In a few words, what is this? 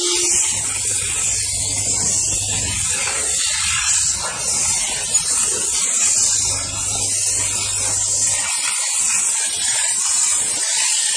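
steam cleaner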